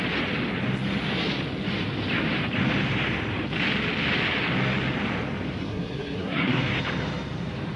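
A dense run of explosions and burning fire: rumbling blasts that swell and fade about once a second, with a few sharp cracks among them.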